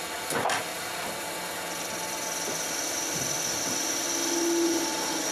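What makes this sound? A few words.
wood lathe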